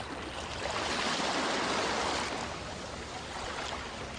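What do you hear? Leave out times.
Small waves lapping and splashing at a lake shore.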